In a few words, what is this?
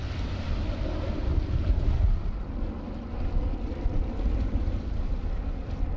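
gatling gun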